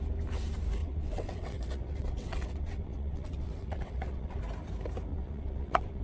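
Cardboard packaging handled during unboxing: rustling and scraping as a cardboard insert is slid out of a white box, with one sharp knock near the end, over a steady low rumble inside the car.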